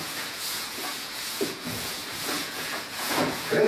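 Blackboard being wiped by hand with an eraser: a series of irregular rubbing strokes across the board's surface.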